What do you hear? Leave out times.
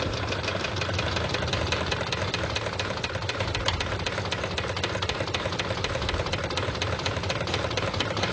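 Wilesco D32 toy steam engine running steadily under steam, a fast even stream of small ticks and chuffs from its two cylinders and linkage.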